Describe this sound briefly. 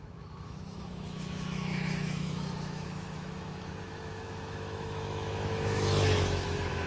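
Motor vehicles passing one after another on a paved road, each swelling up and fading away, about five pass-bys.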